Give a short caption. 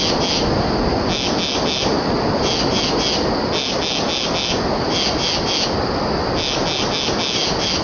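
Insects calling in chorus: a steady high trill.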